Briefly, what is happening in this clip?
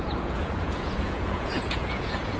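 Outdoor playground ambience: a steady low rumble and hiss.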